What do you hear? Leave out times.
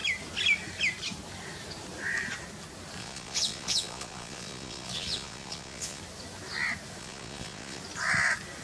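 House crows calling, two loud caws close together late on, over scattered high, quick chirps of small birds and a low steady background rumble.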